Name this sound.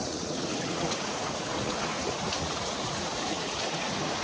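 flowing water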